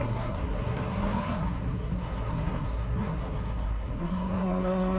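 Rally car engine and road noise heard inside the cabin while the car is driven at speed. A short pitched engine note comes about half a second in, and a pitched note that rises slowly as the car accelerates comes from about three and a half seconds in.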